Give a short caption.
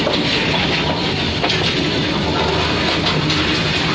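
Covered goods wagons of a freight train rolling past close by: a steady rumble of steel wheels on the rail. Brief high-pitched wheel squeals come through a few times.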